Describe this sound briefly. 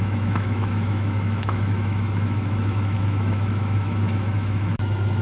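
A pot of chicken breast boiling on an electric hob.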